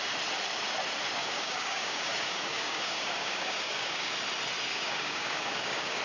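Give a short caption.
A rail-mounted track-maintenance work train, its digging and conveyor machinery running, moving slowly along the track. The sound is a steady mechanical din with a faint steady high tone and a few light knocks.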